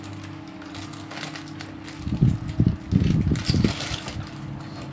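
Handling noise from Lego parts bags being picked up and opened: several low thumps with some rustling, bunched between about two and four seconds in, over a steady low hum.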